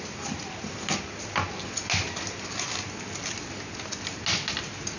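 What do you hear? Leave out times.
Scattered clicks and knocks of a plastic toffee jar being handled on a wooden shop counter, its lid off and toffees being picked out; about half a dozen separate knocks.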